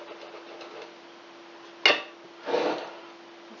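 A kitchen knife cutting into a cheesecake on a glass plate: one sharp click of the blade against the glass about two seconds in, followed by a short scrape. A low steady hum runs underneath.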